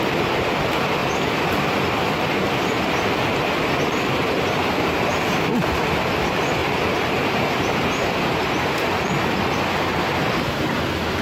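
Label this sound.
ambient noise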